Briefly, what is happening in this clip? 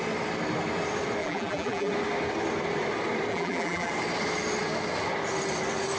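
Radio-controlled model construction machines working, a tracked bulldozer and an excavator: a steady whine of small electric motors and gearing over a constant mechanical noise.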